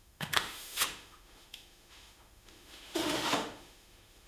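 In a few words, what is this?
plastering trowel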